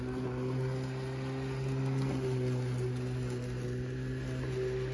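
Corded electric lawn mower running steadily as it is pushed across grass, its motor giving a constant hum.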